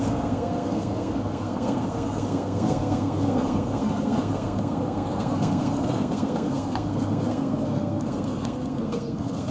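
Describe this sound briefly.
Mercedes-Benz Sprinter minibus under way, heard from inside: a steady engine and road drone with a few small knocks and rattles.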